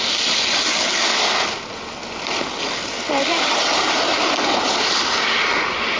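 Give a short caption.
Skis sliding and scraping over packed snow, with wind rushing across the microphone, rising and falling in surges.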